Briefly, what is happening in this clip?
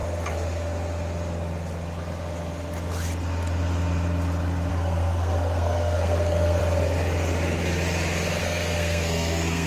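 Bobcat S130 skid-steer loader's four-cylinder Kubota diesel engine running steadily.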